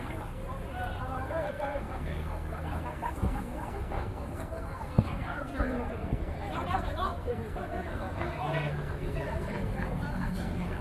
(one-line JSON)
{"title": "Ln., Minquan W. Rd., Datong Dist., Taipei City - Traditional markets", "date": "2012-11-04 08:43:00", "latitude": "25.06", "longitude": "121.51", "altitude": "13", "timezone": "Asia/Taipei"}